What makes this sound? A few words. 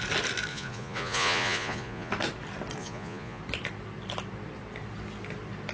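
cat food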